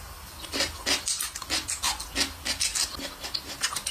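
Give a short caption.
Close-miked chewing of roast poultry: wet mouth clicks and smacks coming in runs, with a few short pauses between bites.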